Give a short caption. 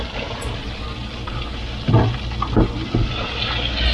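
Battered fish nuggets deep-frying in hot oil in a pot.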